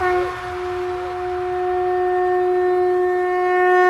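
A single long horn-like blown note, a sample in an EDM DJ mix, starting a fraction of a second in and held at one pitch without a break, slowly growing louder.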